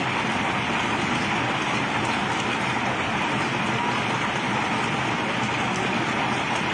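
Steady rain: an even, unbroken hiss of falling drops.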